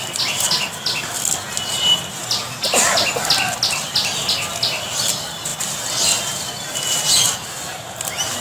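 Bird chirping in quick, evenly repeated short high notes, about four a second, with a few other chirps and calls over it.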